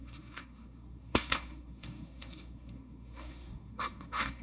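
A small cardboard box being opened by hand: tape and flaps coming loose give sharp clicks, two close together about one and a half seconds in and a couple more near the end, with light cardboard handling between.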